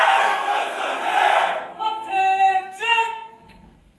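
Many voices shouting together at once for about two seconds. Then a single voice calls out long, drawn-out shouted commands in the manner of a drill sergeant, in a large hall.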